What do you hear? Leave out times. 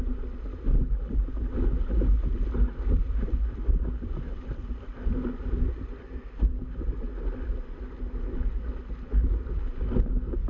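Wind buffeting the microphone over water rushing and splashing along the hull of a Hobie Tandem Island sailing kayak under sail.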